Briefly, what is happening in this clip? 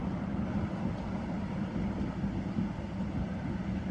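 Steady low rumble of distant road traffic.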